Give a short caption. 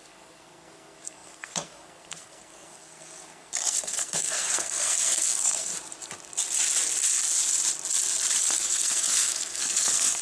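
Plastic bubble wrap crinkling and rustling as it is handled and unwrapped, in long stretches.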